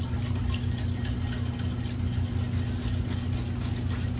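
Stick blender running steadily in a bowl of cold-process soap batter, blending lye solution into the oils to bring it to emulsion, with faint light ticks against the bowl.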